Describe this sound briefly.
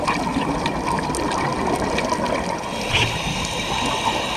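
Scuba regulator breathing underwater.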